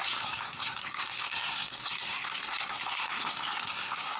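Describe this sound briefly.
Fresh gongura (sorrel) leaves frying in hot oil in an iron kadai.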